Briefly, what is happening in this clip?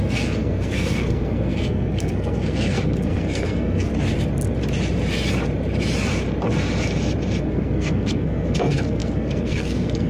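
Opel Y20DTH four-cylinder turbodiesel idling steadily just after a cold start at −3 °C, under irregular clusters of short scraping strokes as the windscreen is cleared.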